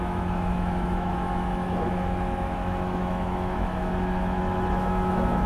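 JR 475 series EMU KuMoHa 475-42 running, heard from the vestibule deck: a steady deep rumble of wheels on rail, with the whine of the MT54 traction motor and its 19:80 gears in several nearly level tones.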